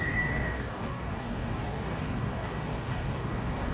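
Steady low rumble of city traffic, with a thin whistling tone in about the first second.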